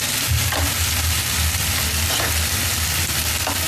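Spaghetti in tomato sauce sizzling in a pan while being stirred with a spoon, with a few sharp clicks of the spoon against the pan. A low hum runs underneath from about half a second in.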